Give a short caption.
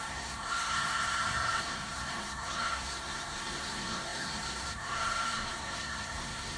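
Rotary tool spinning a soft brush wheel, buffing rust and corrosion off a small steel part of a Bolex H-16 movie camera: a steady motor whine whose pitch dips and recovers several times as the brush bears on the part.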